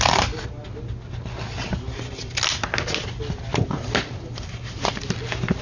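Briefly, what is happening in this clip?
Clear plastic sheet protectors and paper pages being lifted and turned by hand, crinkling and rustling in short irregular bursts.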